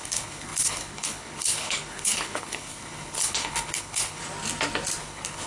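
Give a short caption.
Small craft scissors snipping through acetate sheet, cutting closely around heat-embossed leaf shapes.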